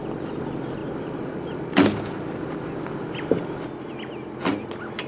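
A single sharp knock about one and a half seconds in, then two fainter clicks, over a quiet outdoor background with a few short bird chirps.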